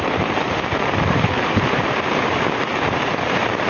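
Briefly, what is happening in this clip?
Steady rain falling, an even hiss that runs without a break.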